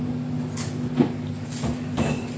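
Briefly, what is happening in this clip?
Light taps and scrapes of hands and a spoon against a small bowl of chicken filling while siopao dough is wrapped around it, a few short knocks in all, over a steady low hum.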